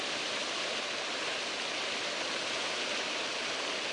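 Paddlewheel aerator churning the pond water: a steady, even rushing splash.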